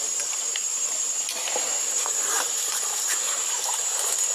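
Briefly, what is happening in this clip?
Steady high-pitched insect drone.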